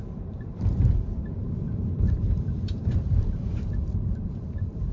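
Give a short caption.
Car driving in town, heard from inside the cabin: a steady low rumble of engine and road noise, with a few louder low thumps.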